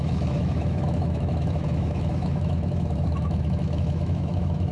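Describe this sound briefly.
Chevelle SS's V8 running at a low, steady idle as the car creeps along in slow traffic, a deep rumble.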